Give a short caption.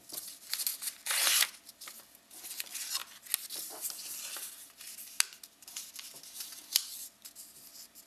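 A sheet of paper being folded by hand: irregular crisp rustles and swishes as it is bent over and pressed flat, with fingers pressing along the creases.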